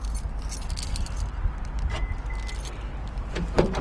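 Light metallic jingling over the first second and a half, then two short high beeps about two seconds in, and a single knock near the end.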